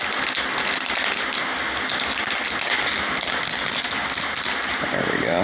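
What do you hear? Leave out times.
Foil wrapper of a Topps Chrome baseball card pack being torn open and crinkled by hand, with irregular crackles as the stack of cards is slid out.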